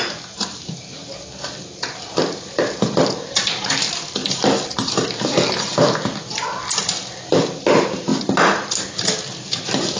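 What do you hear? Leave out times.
A spoon stirring and scraping through thick banana batter in a bowl as flour is mixed in, with irregular clinks of the spoon against the bowl.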